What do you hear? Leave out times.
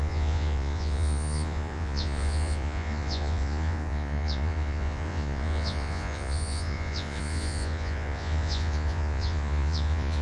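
Distant Korail 7500-class diesel locomotive pulling a passenger train away, heard as a steady low rumble.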